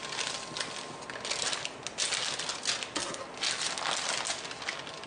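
Metal kitchen tongs clicking and scraping while handling raw chicken breasts on parchment paper, with the paper crinkling: irregular clusters of clicks and crackles, busiest in the middle.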